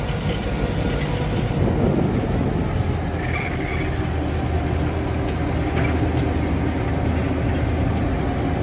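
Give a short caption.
Class 35-800 (ex-Queensland 2170 class) EMD diesel locomotives running as they approach and pass, their engine sound growing louder as the lead unit comes close.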